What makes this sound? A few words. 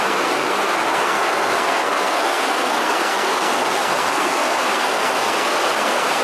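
flowing water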